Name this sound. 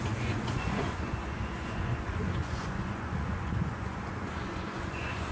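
hose fitting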